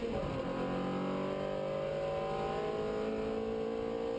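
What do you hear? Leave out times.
Lotus race car's engine heard from inside the cockpit at racing pace, the note climbing through each gear and dropping back at the gear changes and braking points several times.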